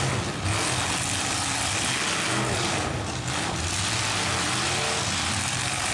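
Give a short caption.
Several demolition derby cars' engines running at hard throttle together, revving up and down in pitch as the cars charge and back up.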